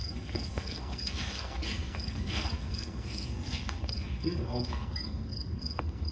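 A cricket chirping steadily, short high chirps about three a second, over faint rubbing and rustling of rubber hose being pulled off a roll and looped by hand.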